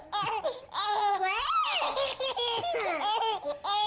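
A baby laughing: a string of high-pitched laughs in quick bursts, with short gaps for breath between them.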